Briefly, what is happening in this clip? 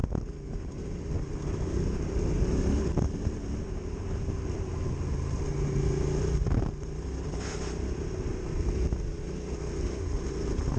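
Adventure motorcycle engine running as the bike rides a loose gravel trail; the sound swells and eases, with now and then a short knock.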